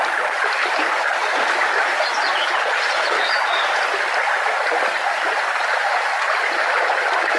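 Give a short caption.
Shallow brook flowing steadily, an even rushing and babbling of water.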